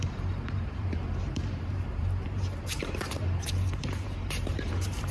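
Tennis ball bouncing on a hard court and being struck by racquets during play: a series of sharp pops and knocks, the loudest crack about three seconds in. A steady low hum runs underneath.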